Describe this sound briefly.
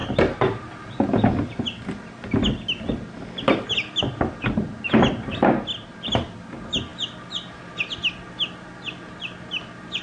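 Newly hatched chicks peeping.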